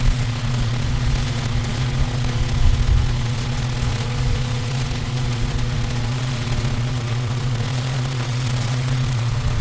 Soundscapes > Other
Acoustic Emissions from Corona Discharge in a Power Substation (500 kV - 60 Hz) - Recording date: May 13, 2025 - 15:00. - Recorder: Zoom, model H1N - Barreiras, State of Bahia, Brazil Citation: ARAUJO, R. L., Corona Discharge in a 500 kV Power Substation. Barreiras, Brazil.
60Hz, Corona, Discharge, Electric, Field, High, Power, Substation, Voltage